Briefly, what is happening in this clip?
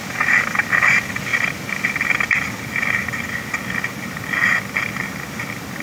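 Underwater sound heard through a GoPro's waterproof housing: irregular crackling and ticking over a faint low rumble.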